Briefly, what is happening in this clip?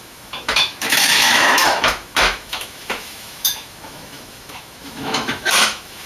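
Glass wine bottles knocking and clinking as they are handled.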